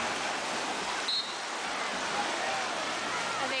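Wave-pool surf breaking and churning, a steady rushing of water, with one short whistle blast about a third of the way in, a signal for the swimmers to get out.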